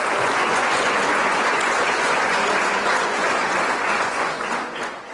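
Crowd applause, dense clapping that fades out near the end and then cuts off to silence.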